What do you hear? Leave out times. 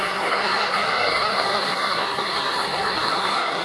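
Handheld gas blowtorch flame burning with a steady hissing roar.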